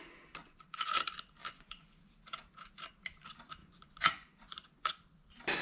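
Small wrench clicking and tapping on the Yamaha Banshee's clutch pressure plate as the clutch adjuster lock nut is tightened: a string of light, irregular metal clicks, with one louder click about three and a half seconds in.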